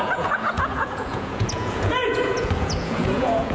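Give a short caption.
A basketball bouncing on a hardwood court in a large indoor hall, with players' voices calling across the court.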